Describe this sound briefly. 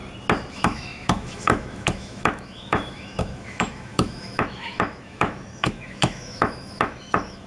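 Pestle pounding onion in a mortar.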